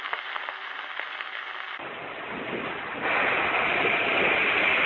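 Steady rushing and rumbling noise of riding in a moving vehicle, louder from about three seconds in; for the first two seconds, under the intro logo, a short sound with a few light clicks.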